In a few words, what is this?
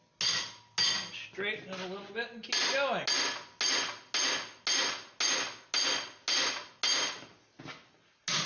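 hammer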